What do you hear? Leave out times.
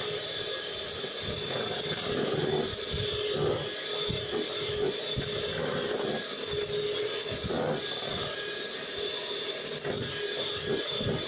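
Electric hand mixer running steadily, its beaters rattling and knocking against the sides of a glass mixing bowl as they whip a frothy mixture.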